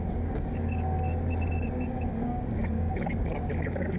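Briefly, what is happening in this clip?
Volvo excavator's diesel engine and hydraulics working steadily while the bucket digs a footing, heard from the cab.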